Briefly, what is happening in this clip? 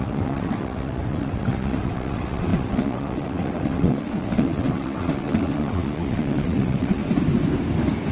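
Four coupled DB class 446 Twindexx Vario double-deck electric trains passing at low speed, with a steady rumble of wheels on the rails.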